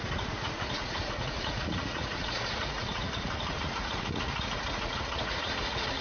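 Small engines of motorcycle-drawn cargo carts and motorbikes running as they cross the rail level crossing, with a couple of thumps, the loudest about four seconds in.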